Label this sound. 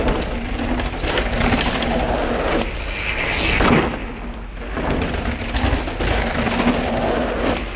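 mountain bike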